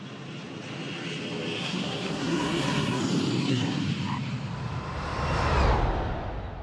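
Boeing 737's twin jet engines on final approach, growing steadily louder as the airliner comes in close and passing loudest about six seconds in. As it goes by, the engine whine falls in pitch and the sound starts to fade.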